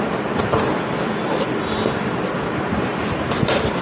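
Cardboard smartwatch box being handled and opened, with light taps and rustles and a sharper double click about three and a half seconds in as the inner box is worked out of its sleeve.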